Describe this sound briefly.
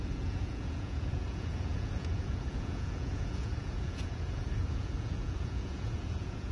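Steady road and engine rumble of a car driving along a highway, heard from inside the cabin, with a few light clicks.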